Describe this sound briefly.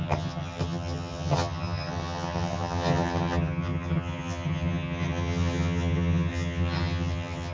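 Engine drone and road noise heard from inside a GAZ Next minibus moving in city traffic, with scattered short clicks and rattles.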